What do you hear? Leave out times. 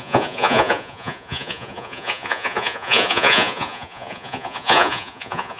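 Cardboard-and-plastic Bakugan toy packaging being torn and crumpled open by hand.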